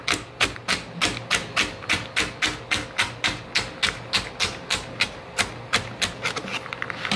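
Chef's knife chopping celery into small dice on a cutting board: a steady run of knocks at about four strokes a second, fading toward the end. Near the end comes a short scraping as the diced pieces are swept across the board by hand.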